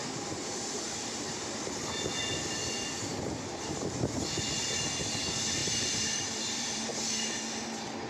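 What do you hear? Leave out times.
Passenger train running round a curve, heard from an open coach door.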